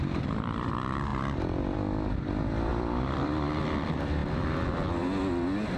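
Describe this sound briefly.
Dirt bike engine heard close up from the bike, its revs rising and falling again and again through throttle changes and shifts, over steady wind noise on the microphone.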